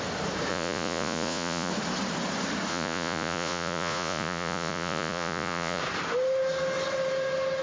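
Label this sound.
steam locomotive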